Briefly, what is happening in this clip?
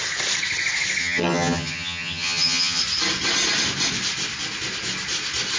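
A folded paper tissue rubbed over a charcoal drawing on paper, a soft scrubbing as the charcoal is blended into smooth tone.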